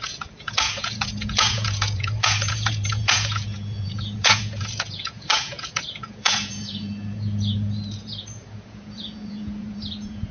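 Barra 1866 lever-action BB rifle being pumped: about eight sharp clicks, roughly a second apart, as the lever is worked to charge it with air. Faint bird chirps follow near the end, over a low steady hum.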